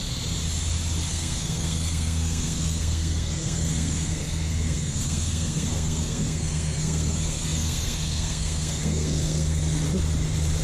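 Garden-hose foam gun spraying car shampoo foam onto a car, a steady hiss, over a steady low hum that is the loudest part of the sound.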